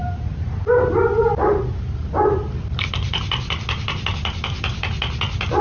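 Several short yelps from an animal, a few in the first half and another near the end, with a rapid, even run of sharp clicks, about seven a second, from about halfway.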